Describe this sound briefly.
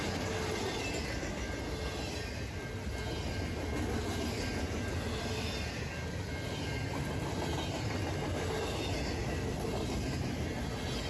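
Norfolk Southern double-stack intermodal freight train passing close by: a loud, steady rumble and clatter of steel wheels on the rails.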